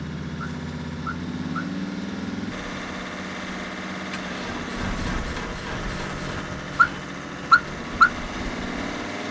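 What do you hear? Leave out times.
Van engine running at raised revs, around 2,000 rpm, to push charge through jump leads into another van's flat battery.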